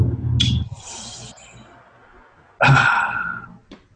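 A man sighing and breathing out close to the microphone while thinking, then a drawn-out hesitant "uh" of about a second near the end.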